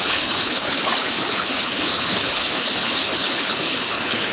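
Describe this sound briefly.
Stream water rushing steadily over a low log-and-brush weir in a white rapid.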